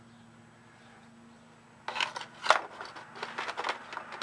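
Handling noise: a run of sharp clicks and scrapes starting about halfway through, over a faint steady low hum.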